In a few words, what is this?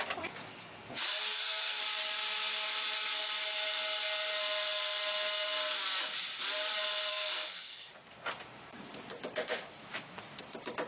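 electric drill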